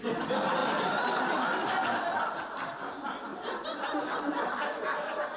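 Several people laughing together, a man's laughter among them, going on for several seconds.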